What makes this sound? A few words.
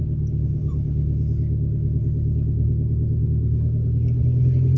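car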